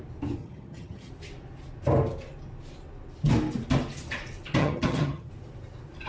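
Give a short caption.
Kitchen dishes and utensils being handled: scattered sharp knocks and clatter.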